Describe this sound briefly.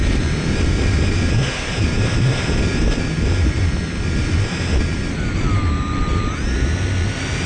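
Radio-controlled model airplane's motor and propeller heard from on board.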